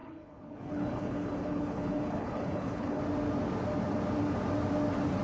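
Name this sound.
train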